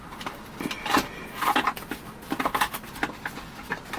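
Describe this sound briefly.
Irregular clicks, knocks and clatter as the underside cover plate of a Segway Ninebot F40 electric scooter's battery compartment is pried loose and lifted off.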